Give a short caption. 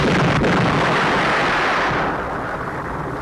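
Two bomb blasts in a film soundtrack.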